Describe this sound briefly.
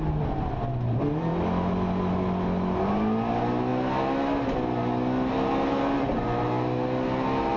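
Opel Kadett E 1.6 16V rally car's four-cylinder engine under hard acceleration, heard from inside the stripped cabin. The revs climb and drop again and again through the gears.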